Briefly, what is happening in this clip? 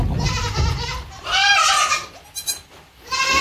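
Goat bleating: three high, wavering bleats.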